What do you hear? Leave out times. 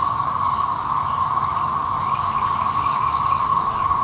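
Chorus of Brood XIX periodical cicadas (Magicicada): a steady, continuous drone pitched around 1,100 Hz.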